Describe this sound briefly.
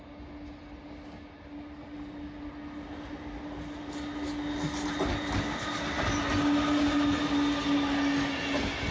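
Electric locomotive and passenger coaches passing close by. A steady droning tone grows louder as the train comes up.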